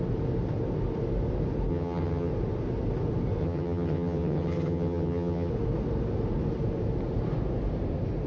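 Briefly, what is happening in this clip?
Tunnel car wash heard from inside the car: water spray hitting the windshield and body over the steady rumble and hum of the wash machinery.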